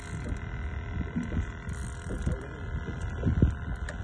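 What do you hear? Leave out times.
Low, irregular thumping and rumbling around a small fishing boat on the water, over a steady faint hum.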